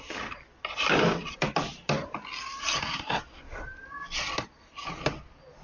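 Metal paddle scraping and stirring stiff ice cream against the inside of a metal sorbetes canister, in irregular rasping strokes, the loudest about a second in. The hardened ice cream at the canister's edge is being worked round to soften it.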